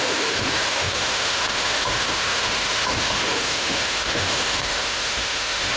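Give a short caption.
Diced onion, celery and carrot sizzling steadily as they sauté in a stainless steel pot, with a large metal spoon stirring through them.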